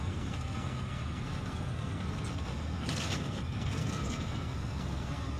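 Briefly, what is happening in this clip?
Bus engine running steadily while the bus is under way, heard from inside the cabin.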